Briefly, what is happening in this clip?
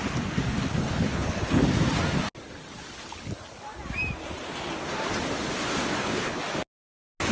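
Small waves washing up over a sandy beach, with wind buffeting the phone's microphone in gusts.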